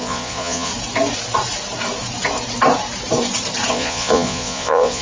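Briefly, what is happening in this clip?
Ginger, garlic and onion sizzling in hot oil in a nonstick wok.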